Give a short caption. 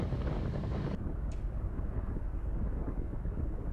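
Riding noise from a 2021 Harley-Davidson Road Glide's Milwaukee-Eight V-twin: a steady engine and wind rumble.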